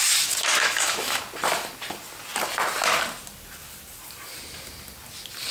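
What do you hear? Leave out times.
Paper pages of a printed booklet being turned and handled, rustling in several short bursts with a few sharp taps.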